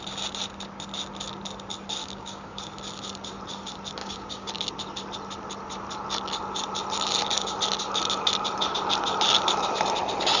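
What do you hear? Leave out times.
A G-scale live-steam Roundhouse Fowler locomotive runs past with its freight wagons, their wheels clicking and rattling along the track. The locomotive has no chuffer fitted, so there is no exhaust beat.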